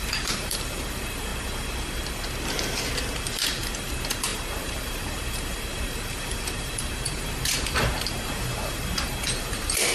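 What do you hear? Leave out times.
Scattered metallic clicks and clinks of a cylinder hone being handled and fitted into an engine cylinder bore, with its drive rod tapped against the work, over a faint steady hum.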